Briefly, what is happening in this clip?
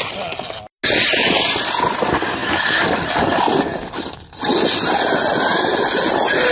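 Arrma Talion 6S RC truggy's brushless motor whining and revving as it drives over the loose dirt and gravel, with tyres scrabbling.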